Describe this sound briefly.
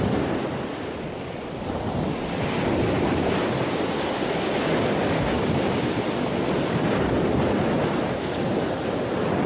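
Ocean surf: waves breaking and washing in.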